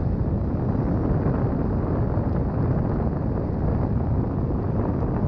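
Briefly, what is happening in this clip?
Steady wind rush buffeting the microphone, mixed with tyre noise on asphalt, from a Begode (Gotway) RS electric unicycle riding at a constant 36–37 km/h.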